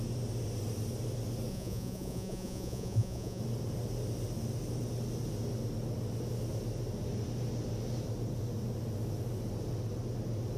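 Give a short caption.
Paint spray booth's ventilation fans running: a steady low hum with a rushing of air.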